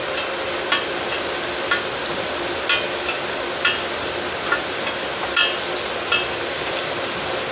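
Sharp metallic ticks, each with a short ring, about one a second, over a steady low hum. The electrode is not arcing.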